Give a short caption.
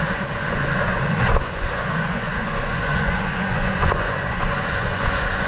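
Sea-Doo jet ski engine running steadily at speed, with wind on the microphone and occasional thuds.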